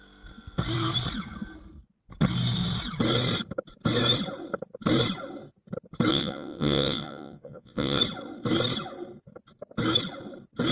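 Miter saw making a quick series of short cuts through small oak strips, about eleven brief bursts, mostly in pairs, with the saw falling silent between them.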